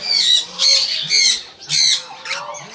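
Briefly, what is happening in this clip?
Newly hatched white domestic goslings peeping over and over, with many short high calls overlapping as they are carried in hand.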